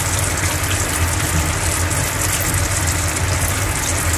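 Saffron sugar syrup boiling in a frying pan, a steady fine bubbling and hiss, with the syrup at one-and-a-half-string consistency and ready.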